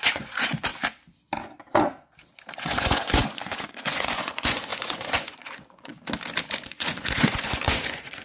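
Crinkly plastic toy-packaging wrapper being crumpled and torn open by hand, in irregular bursts of rustling with short pauses.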